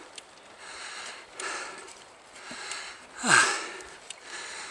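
A cyclist's heavy, rhythmic breathing while pedalling up a steep climb, about one breath a second, with one louder breath out about three and a half seconds in that drops in pitch.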